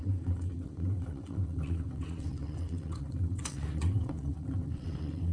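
Wood fire crackling in the open firebox of a wood-fired hot water tank: scattered small pops and snaps, with one sharper snap a little past the middle, over a low steady rumble.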